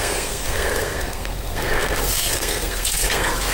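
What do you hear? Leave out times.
A torn, holed thin sheet-metal cooking pot, blown open by a firecracker, picked up and flexed by hand: irregular metallic crinkling with scattered light clicks and clanks.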